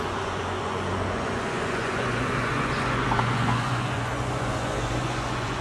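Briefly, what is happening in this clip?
Road traffic.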